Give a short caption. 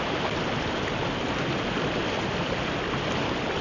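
Steady rush of a fast river running over rocks.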